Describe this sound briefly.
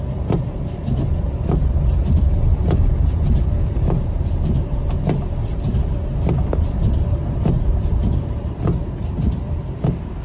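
Car driving slowly on a snow-covered road, heard from inside the cabin: a steady low rumble of engine and tyres.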